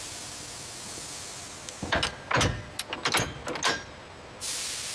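A run of clunks and clicks, as of a heavy load on a forklift being set down and latched into place, over a steady hiss. Near the end, a short burst of high hissing air.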